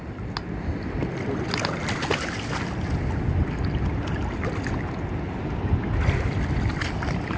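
Shallow water sloshing and splashing as someone wades and hauls a fishing net in by hand, with a few sharper splashes about one and a half seconds in. Wind rumbles on the microphone throughout.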